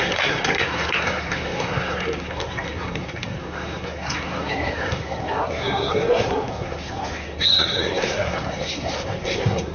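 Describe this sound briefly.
Voices and chatter of players and spectators around an outdoor sand volleyball court, faint and scattered rather than close speech.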